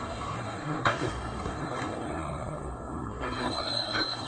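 CAT 312 hydraulic excavator's diesel engine running steadily while it dumps a bucket of soil into a dump truck and swings back to dig. There is a clunk about half a second in, and a high squeal for about a second near the end.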